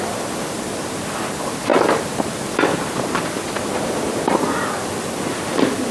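Tennis rally on a grass court: rackets strike the ball four times, the first and loudest about two seconds in and the others at roughly one- to one-and-a-half-second gaps, with softer ball bounces between, over a quiet crowd hush.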